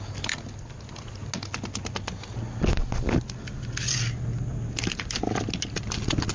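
A landed tautog on wooden boardwalk planks, slapping the boards twice in quick succession a little past two and a half seconds in. Many light clicks and ticks of the fishing rig, leader and hook being handled.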